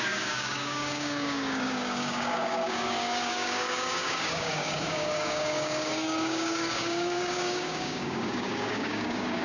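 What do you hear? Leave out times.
GT3 race car engines running at racing speed, several at once.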